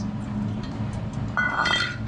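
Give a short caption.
A metal cooking pan and utensil clinking.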